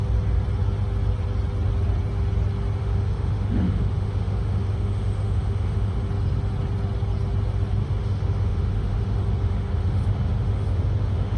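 Steady low mechanical hum with a couple of constant tones, like a motor or engine running nearby, with a brief faint rising glide about four seconds in.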